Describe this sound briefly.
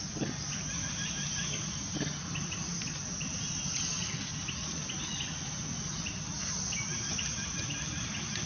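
Steady outdoor ambience: a continuous high-pitched insect drone with a few faint bird chirps over a low background rumble.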